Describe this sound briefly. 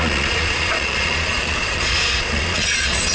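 CAT 320E excavator's diesel engine running steadily while it works a stone stockpile, with several bouts of stone rattling and clattering as the bucket scoops and dumps.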